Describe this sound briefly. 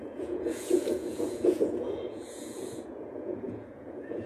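Electric commuter train running along the track, heard from inside the carriage: a steady rumble and rattle, with short hissing sounds now and then.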